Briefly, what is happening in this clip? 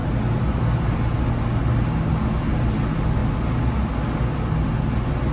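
Steady low machinery hum, an even drone with a few faint low tones that does not change.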